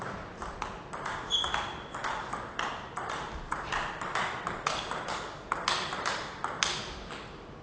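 Table tennis rally: the celluloid-type ball clicks sharply and irregularly off the paddles and the table, several hits a second, for about seven seconds before the point ends. A brief high squeak about one and a half seconds in.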